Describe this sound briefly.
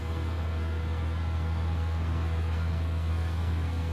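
New Holland TVT155 tractor engine running under steady load, driving a Maxer TYD220M forestry mulcher that is cutting through brush: a continuous low drone.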